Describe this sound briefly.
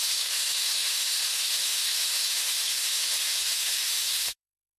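Marinated boneless fish pieces deep-frying in hot oil in a wok, a steady sizzle during the first (half) fry.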